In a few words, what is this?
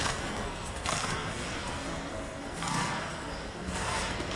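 horse hooves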